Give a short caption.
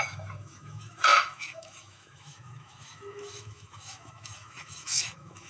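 A hand squishing and rubbing a mashed potato and chicken kabab mixture in a plastic bowl.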